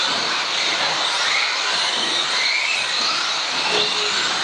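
Several electric RC off-road cars racing on a carpet track. Their motors whine, rising and falling in pitch as they speed up and brake, over a steady rushing noise.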